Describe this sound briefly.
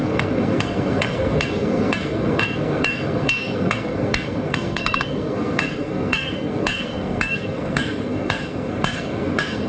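Hand hammer striking red-hot steel on an anvil, forging a knife blade.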